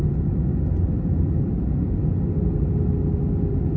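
Airliner cabin noise while climbing after takeoff: a steady low rumble of jet engines and rushing air, with a faint steady hum joining a little over halfway in.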